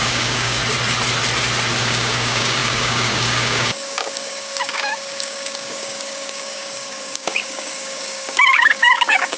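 Chickpeas and seasonings sizzling as they sauté in a pot; the sizzle cuts off abruptly about three and a half seconds in. Near the end come quick, wavering, high-pitched chirps and squeaks.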